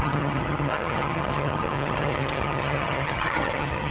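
Steady engine and road noise inside a moving car, recorded by its dashcam. A sharp knock comes about a second in and a few light clicks follow near the end.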